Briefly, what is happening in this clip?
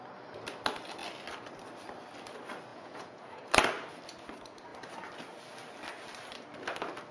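Packing tape on a cardboard box being slit with small scissors and pulled away, with tearing, scraping and handling of the cardboard flaps. Irregular sharp clicks and knocks.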